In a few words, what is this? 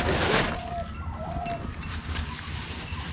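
plastic bag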